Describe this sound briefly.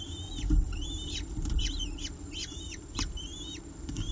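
Peregrine falcon eyases calling in quick runs of short, high chirps that rise and fall, begging while they are fed pieces of prey. Dull low thumps come now and then among the calls.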